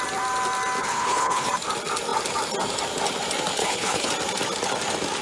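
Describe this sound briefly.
Mould King Hogwarts Express toy locomotive running on plastic Lego track.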